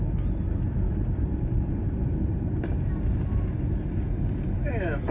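Steady, loud low rumble inside the cabin of a Boeing 737-900ER rolling out on the runway after touchdown: its CFM56 engines and wheels on the runway. A cabin announcement starts near the end.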